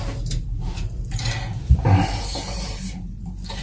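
A man breathing hard from exertion in a series of heavy, noisy breaths, with a single sharp knock about two seconds in.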